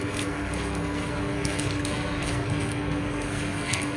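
Steady hum of an induction cooktop under a pan, with a few soft scrapes of a silicone spatula stirring soaked basmati rice as it roasts in ghee in a nonstick pan.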